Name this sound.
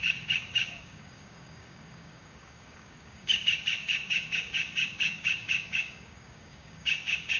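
kingfisher chick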